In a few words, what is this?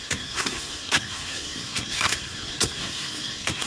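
digging tool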